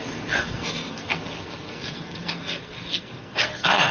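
A man breathing hard during exercise: quiet panting breaths, then two loud, sharp exhaled breaths near the end, the last a forced "ha".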